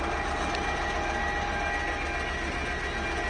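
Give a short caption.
Building fire alarm sounding continuously: a loud, steady high ringing with a fast, even rattle beneath it.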